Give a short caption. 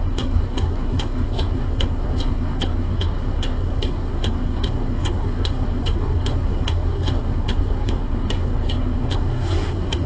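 A truck's turn indicator clicking at a regular steady rate inside the cab, over the low steady hum of the engine idling while the truck stands waiting to turn right.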